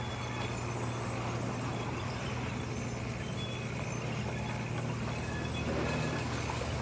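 Large industrial band saw running and resawing timber planks: a steady machine hum under the noise of the cut, growing a little louder about six seconds in.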